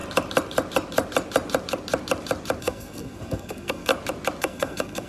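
Kitchen knife slicing garlic cloves thin on a cutting board: quick, even taps of the blade on the board, about six a second.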